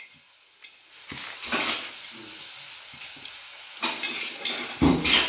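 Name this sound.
knife and plate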